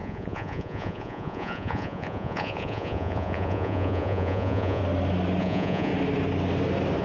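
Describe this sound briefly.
Footsteps on a concrete sidewalk, with small scattered ticks.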